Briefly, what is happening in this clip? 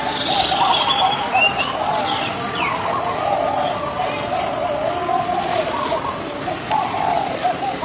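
Animal calls: a continuous wavering chatter of calls, with short falling chirps now and then.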